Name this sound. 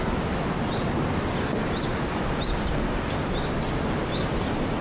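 birds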